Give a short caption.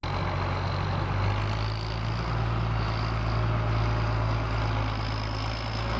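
International 1455 XL's six-cylinder turbo diesel working under ploughing load in heavy wet clay, with the deep bark of its replaced exhaust.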